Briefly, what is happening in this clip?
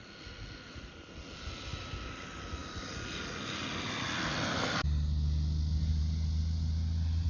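Radio-controlled propeller model airplane landing, its motor-and-propeller whine growing louder as it comes in, with the pitch sliding slightly lower.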